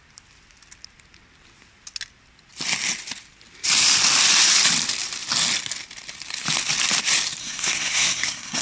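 Dry fallen leaves crackling and rustling as a hand pushes through the leaf litter, starting about two and a half seconds in, loudest just after, then coming in short bursts.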